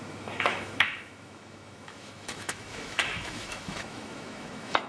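Sharp, separate clicks of snooker balls: the cue tip striking the cue ball and balls knocking together, several times over a few seconds.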